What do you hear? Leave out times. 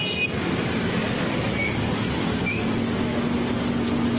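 Dense, slow street traffic on a flooded road: motorcycle and auto-rickshaw engines running close by in a steady din, with horns honking several times.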